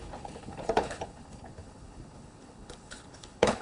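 Sizzix hand-cranked die-cutting machine running a cutting sandwich and magnetic platform through its rollers: quiet, with a few faint clicks, then a sharp double knock near the end.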